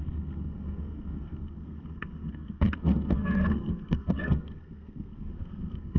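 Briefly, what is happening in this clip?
Mountain bike riding fast over a gravel dirt track: wind rushing on the microphone, tyres rumbling and the bike rattling and knocking over bumps.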